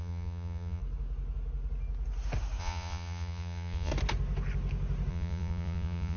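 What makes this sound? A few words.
car engine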